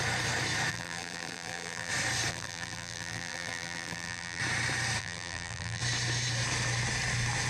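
Neiko gravity-feed sandblaster gun on a high-flow nozzle and hose blasting steadily: a loud, continuous rush of compressed air and sand. A low machine hum runs beneath it and grows stronger about five and a half seconds in.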